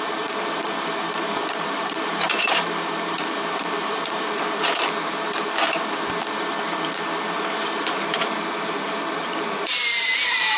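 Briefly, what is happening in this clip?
Metal clinks and knocks of steel parts handled on a steel welding table.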